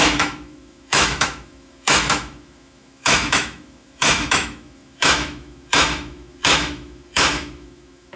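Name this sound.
hammer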